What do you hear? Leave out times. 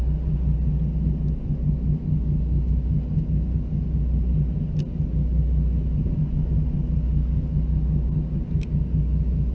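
Steady low drone of the fishing boat's engine running, with a few faint ticks scattered through it.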